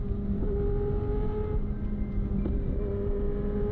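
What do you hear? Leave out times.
Sport motorcycle's engine running steadily at cruising speed, heard from the rider's seat with wind rumbling on the microphone; the engine note steps up or down briefly a few times.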